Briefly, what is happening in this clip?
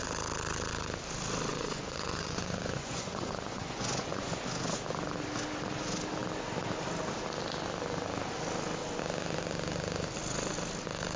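Domestic cat purring steadily, the purr swelling and easing in a regular rhythm with each breath in and out.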